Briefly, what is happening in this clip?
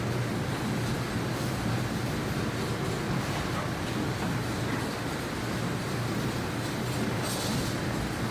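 Turbine-driven gristmill running: the flat belt, big spoked pulley and millstones grinding corn with a steady low rumble.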